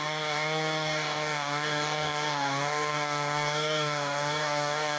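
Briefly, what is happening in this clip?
Stihl two-stroke chainsaw running at high revs as it cuts into a large tree trunk.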